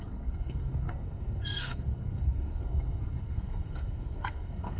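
Birds at a backyard feeder: a few short chirps, and a little over a second in one louder, harsh, downward-bending blue jay call, over a steady low rumble.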